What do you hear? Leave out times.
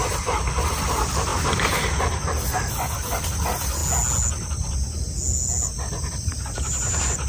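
A Cane Corso panting, faint and steady.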